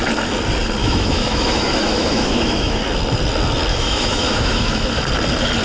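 Mountain bike being ridden on a dirt trail: wind rushing over the microphone and tyre rumble from the trail, a loud, steady noise.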